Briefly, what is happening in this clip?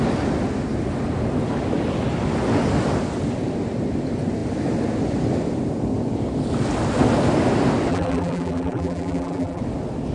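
Small surf breaking and washing up a sand beach.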